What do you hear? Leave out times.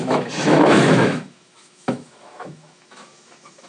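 A level laid on a rough-sawn wooden plank and slid across it.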